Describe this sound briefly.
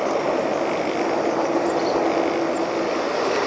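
Great grey shrike singing.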